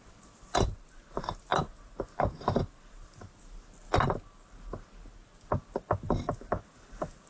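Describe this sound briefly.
A series of sharp, irregular knocks.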